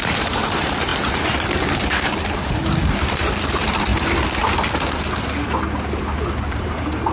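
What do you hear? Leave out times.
Domestic pigeons cooing and moving about on a rooftop loft.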